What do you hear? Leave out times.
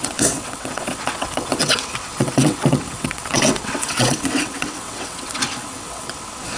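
Small plastic building bricks clicking and clacking as they are pressed together and handled by hand: irregular sharp clicks.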